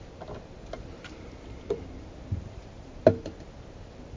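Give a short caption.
A few light knocks and clicks of a glass Erlenmeyer flask being handled and set down on a hot plate.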